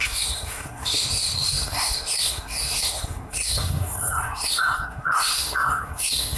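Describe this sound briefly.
Birds calling.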